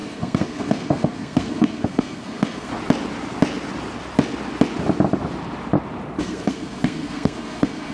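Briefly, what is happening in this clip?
A 380-shot, 0.8-inch fireworks cake firing red-tipped silver crackling comets in a zipper sequence.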